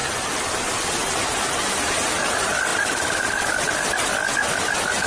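Steady rain falling, an even hiss that grows slightly louder: rain from the water-vapour cloud left by a rocket engine test. From about halfway a frog calls in a rapid pulsed trill.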